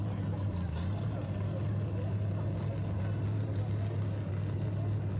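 Front-engine altered drag car's engine idling steadily: a deep, even low tone with no revving.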